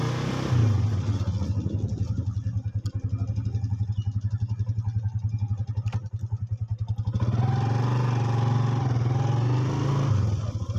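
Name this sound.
motorcycle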